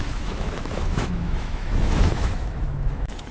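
Wind buffeting the microphone outdoors: a steady rumbling noise without speech that eases off near the end.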